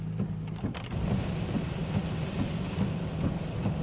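Heavy rain hitting a moving car, heard from inside the cabin over the steady low hum of the car driving. The rain noise grows louder about a second in, with small ticks of drops striking.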